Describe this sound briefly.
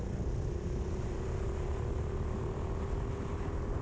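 Four-stroke kart engine running hard at high revs on track, its steady pitch dipping and breaking off briefly several times as the driver comes off the throttle, over a heavy low rumble.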